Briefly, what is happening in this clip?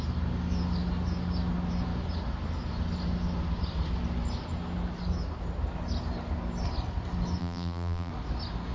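Steady low running hum of a Vitória a Minas passenger train at a station stop.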